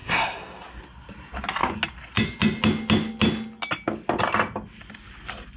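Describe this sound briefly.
Hand tools knocking and clicking against metal on a workbench as a screwdriver is worked against a small two-stroke string-trimmer engine and set down. There are scattered single knocks.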